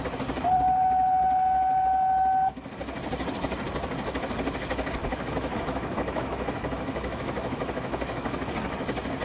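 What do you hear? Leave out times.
Narrow-gauge steam locomotive Welsh Pony running along the line, heard from its footplate as a steady rumble and rattle.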